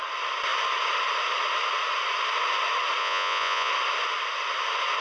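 Television static: a steady, even hiss of white noise, swelling briefly twice.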